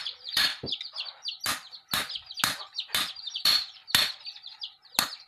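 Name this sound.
hammer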